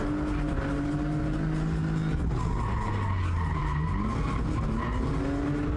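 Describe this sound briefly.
BMW E36 drift car heard from inside the cabin: the engine's revs climb and drop over and over while sliding sideways.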